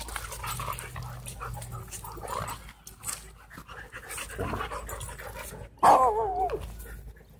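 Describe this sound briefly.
Huskies wrestling, barking in repeated loud bursts with panting between them.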